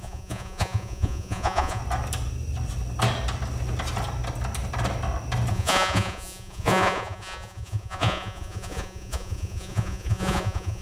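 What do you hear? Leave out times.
Plastic-and-metal clicks, knocks and scrapes as a DVD player's front panel is pried and worked loose by hand.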